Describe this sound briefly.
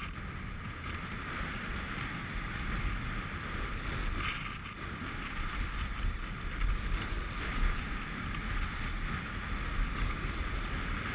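Steady rush of wind over the camera's microphone while riding downhill, with the hiss of sliding over packed snow.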